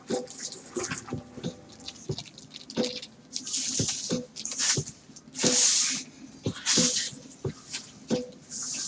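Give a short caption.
Trading cards and a clear plastic card holder handled with gloved hands: a steady run of small irregular clicks and taps.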